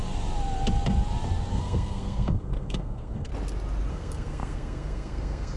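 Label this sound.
power window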